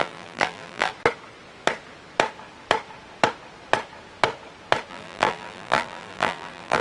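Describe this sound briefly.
Wooden club pounding a bamboo stake into wet mud.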